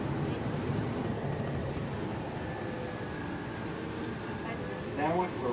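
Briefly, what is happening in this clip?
Interior of a New Flyer XN60 natural-gas articulated bus under way: a steady engine and drivetrain drone with road noise.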